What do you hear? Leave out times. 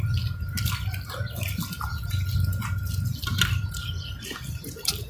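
Small splashes and drips of water at the pond's edge.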